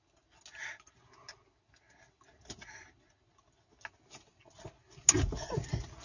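Small scattered clicks and rustles of a toddler's car-seat harness being fastened. About five seconds in comes a sudden thump with rustling, then a brief voice just before the end.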